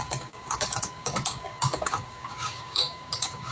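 Computer keyboard typing: a run of quick, irregular keystrokes.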